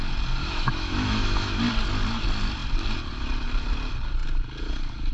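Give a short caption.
Off-road rally motorcycle engine running hard, its pitch rising and falling with the throttle and gear changes.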